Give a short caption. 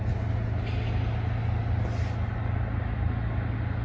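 Diesel locomotive of an MBTA commuter train running with a steady low rumble as the train pulls away.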